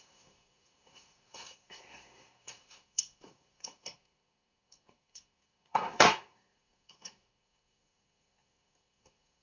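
Steel wrenches and small metal parts clicking and knocking on a wooden workbench and against the engine as a wrench is picked up and tried on a fitting of a model steam engine, with one louder clatter about six seconds in.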